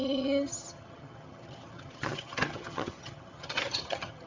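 Small household items being handled and rummaged in a plastic storage crate: scattered light clicks and rustles through the middle and latter part. Near the start, a short, steady hum, the loudest sound.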